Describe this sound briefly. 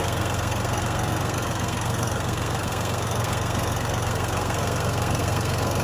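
Yanmar YM2202D compact tractor's diesel engine idling steadily.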